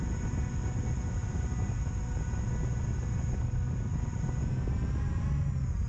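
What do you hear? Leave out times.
Quadcopter drone's motors and propellers whining steadily over a heavy low rumble.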